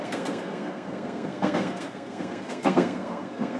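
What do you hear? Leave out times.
Onboard running sound of a JR Kyushu BEC819-series DENCHA battery-electric railcar, heard inside the motor car.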